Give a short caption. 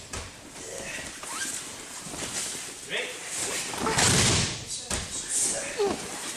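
A group of judoka doing breakfalls together, slapping and landing on the tatami mats.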